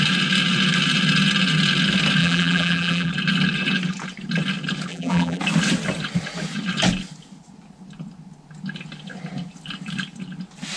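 Engine coolant being drawn out of a Beta Marine 28 hp cooling system: liquid runs steadily for about four seconds, then dies away. A single sharp knock comes about seven seconds in, followed by faint small clicks.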